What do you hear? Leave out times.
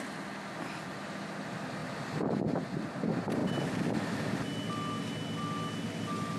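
Boeing 737-200's Pratt & Whitney JT8D jet engines running as the airliner taxis closer.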